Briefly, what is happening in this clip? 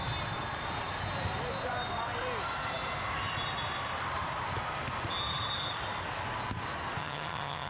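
Indoor volleyball being played: balls being hit and bouncing on the courts, with short high shoe squeaks over a steady babble of voices in a large hall.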